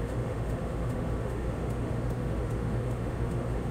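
Pocket watch movement ticking, an even run of light, sharp ticks several times a second.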